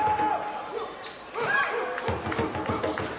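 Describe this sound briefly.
Sounds of a basketball game in a sports hall: a basketball bouncing on the hardwood court, with voices calling out and the sounds carrying in the big room.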